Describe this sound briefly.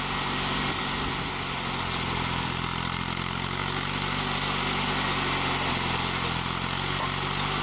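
Small lawn tractor engine running steadily while it works a homemade hydraulic backhoe attachment digging soil, its pitch sagging briefly now and then.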